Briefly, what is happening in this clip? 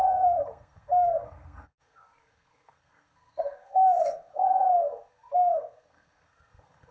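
Spotted dove (derkuku) cooing: two phrases of three or four arched coos each.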